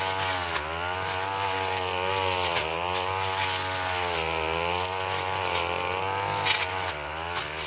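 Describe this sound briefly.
Backpack brush cutter's small engine running hard.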